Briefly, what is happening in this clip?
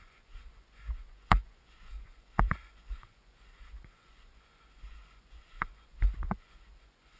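Footsteps crunching through snow on a hiking trail, with the rumbling, irregular handling noise of a body-worn camera and several sharp knocks.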